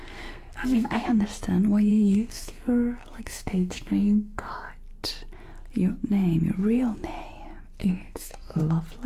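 A woman's soft voice in short stretches of quiet speech and whispering, with pauses between, that the transcript does not make out as words.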